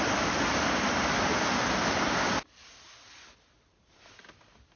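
Small waves washing over a rocky shoreline, a steady rushing noise that cuts off abruptly about halfway through. Quiet follows, with a few faint small sounds.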